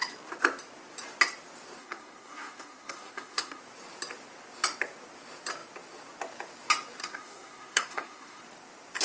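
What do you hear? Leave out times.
Long screwdriver tightening the mounting screws of a Noctua NH-C14S CPU cooler through the holes in its fin stack: faint, irregular metallic clicks and ticks as the tip works in the screw heads.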